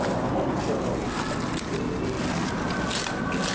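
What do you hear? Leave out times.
Sharp clicks and snips of metal kitchen utensils.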